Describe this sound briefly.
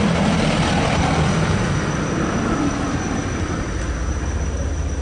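Road vehicles passing.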